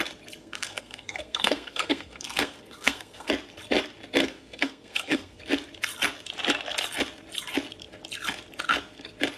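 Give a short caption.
Hard ice cubes being bitten and chewed.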